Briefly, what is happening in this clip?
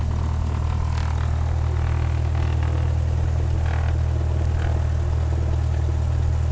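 Piston engine and propeller of a single-engine light plane, heard from inside the cabin, running steadily at low power.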